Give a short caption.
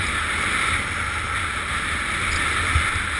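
Snowboard sliding through powder snow, a steady rushing hiss that grows louder as speed builds, with wind rumbling on the camera's microphone.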